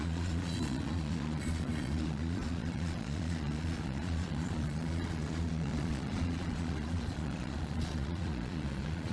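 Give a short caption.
Freight cars of a long freight train rolling steadily through a grade crossing: a continuous low rumble with wheels clicking over the rail joints, the clicks thicker in the first part.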